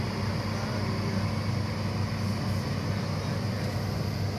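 Diesel engine of a Hitachi ZAXIS 210F excavator running steadily with a low, even hum while it works its boom.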